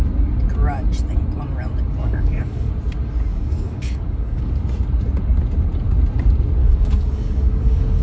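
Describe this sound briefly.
Road and engine noise inside a moving car's cabin: a steady low rumble.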